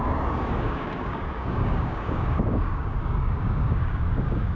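Wind buffeting the microphone while riding an e-bike: a steady rushing noise with a low, uneven rumble underneath.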